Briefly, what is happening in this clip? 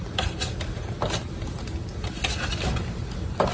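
Irregular light clicks and taps of plastic as a ZL1 1LE-style grille is pushed and shifted into a 5th-gen Camaro's front bumper cover.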